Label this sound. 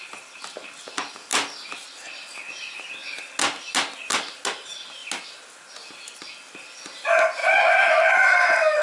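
rooster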